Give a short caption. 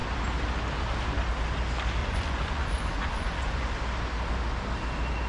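City street traffic noise with a steady low rumble.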